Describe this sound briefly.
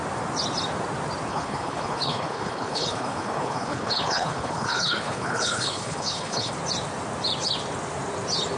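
Birds chirping.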